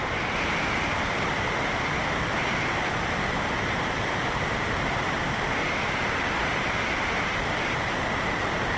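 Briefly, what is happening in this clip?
Steady rushing wind noise over the tail-mounted camera of a Van's RV-8 in flight.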